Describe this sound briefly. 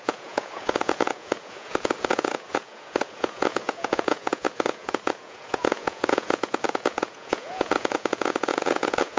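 Fireworks display.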